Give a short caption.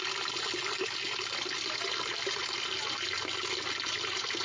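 Water pouring steadily from a pipe into a pond, a constant splashing and gushing at the surface.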